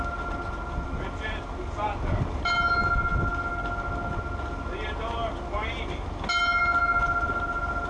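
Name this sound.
bell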